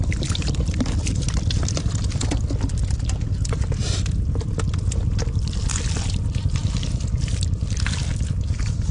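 Water splashing and trickling in irregular bursts, over a steady low rumble.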